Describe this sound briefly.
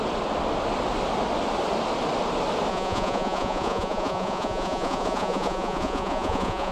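Pacific surf washing steadily onto a beach in a strong wind, with wind buffeting the microphone in a low rumble.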